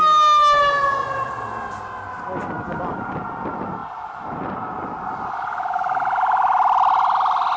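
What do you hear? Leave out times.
Emergency vehicle sirens on a city street.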